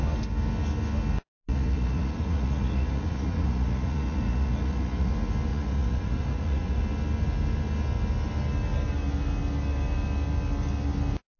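Jet airliner engines heard from inside the cabin while climbing after takeoff: a steady roar with a strong low hum and several steady tones. The sound cuts out briefly twice, about a second in and near the end.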